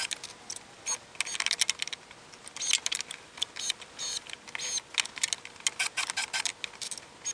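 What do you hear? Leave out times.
Scattered light clicks, taps and knocks of 2x2 pine framing pieces and screws being handled and fitted together, with no power tool running.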